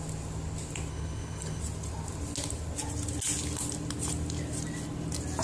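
Hands squeezing and folding a soft glue-and-hand-lotion slime, giving several sharp clicking pops as trapped air bursts, the loudest about three seconds in. A steady low hum runs underneath.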